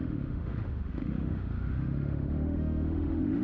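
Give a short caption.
Kawasaki KX450F's single-cylinder four-stroke motocross engine under way, revving up and down again and again as the bike accelerates and backs off along the track.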